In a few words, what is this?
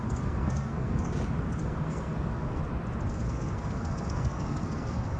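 insect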